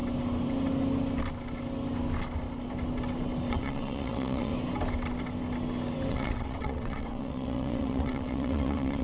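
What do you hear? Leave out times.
Doosan excavator's diesel engine and hydraulics running steadily under work with a strong hum.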